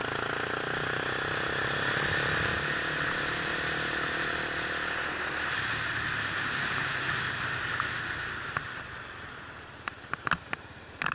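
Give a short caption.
Motorcycle engine running while riding, with wind noise on the microphone.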